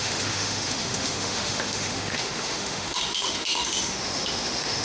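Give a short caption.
Butter, garlic and pesto sauce sizzling in a stainless steel frying pan on an induction hob.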